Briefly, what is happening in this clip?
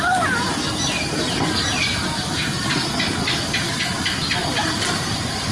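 A steady background hiss with many short, high chirps scattered throughout and light, sharp clicks while a kitten eats from a china plate.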